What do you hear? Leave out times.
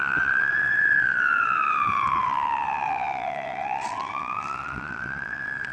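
Fire truck siren wailing.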